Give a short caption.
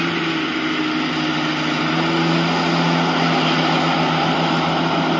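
Diesel engine of a large John Deere tractor running steadily as it pulls a chisel plow.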